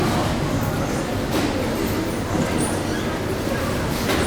The checkout area of the sopping center "City Center" in the early afternoon.